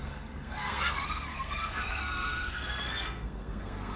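Eachine Lizard 105S mini FPV racing quad's brushless motors and propellers whining in flight on a 3S battery, the pitch wavering up and down with the throttle for about three seconds. The pilot hears a slight vibration when accelerating and is unsure whether it comes from the props; he later suspects flex in the chassis arms.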